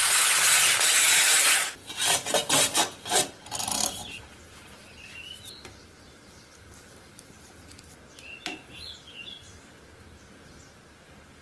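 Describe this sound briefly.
Hand-mixing cake batter in a glass bowl.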